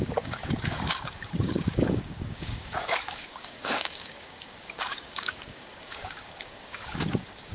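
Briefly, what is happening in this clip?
Hands digging and sloshing in shallow muddy water, with irregular wet squelches and splashes.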